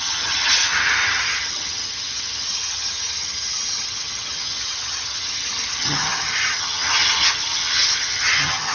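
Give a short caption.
Pressure washer spray hissing steadily as the water jet cleans the metal and fabric belts of a conveyor machine; the hiss swells and fades over and over as the jet sweeps across them.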